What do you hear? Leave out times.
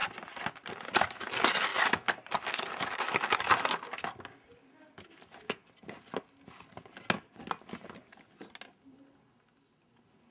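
Clear plastic blister pack and its cardboard backing being pried and torn open by hand.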